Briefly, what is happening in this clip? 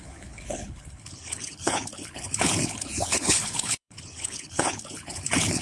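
A dog paddling through a swimming pool, water splashing and sloshing around it in irregular bursts.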